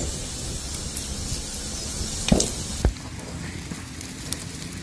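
Steam hissing steadily from an aluminium idli steamer over a wood fire, with two dull knocks about halfway through, after which the hiss grows fainter.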